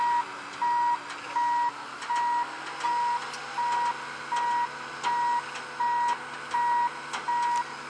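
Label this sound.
reversing alarm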